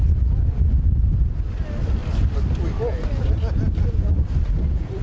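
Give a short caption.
Wind buffeting the microphone as a steady low rumble.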